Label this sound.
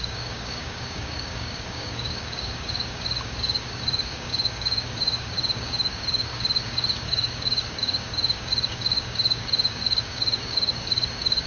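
cricket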